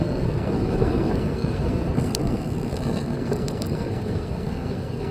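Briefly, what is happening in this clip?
Steady wind rush over a bicycle-mounted camera's microphone with tyre and road noise while riding, with a few faint clicks.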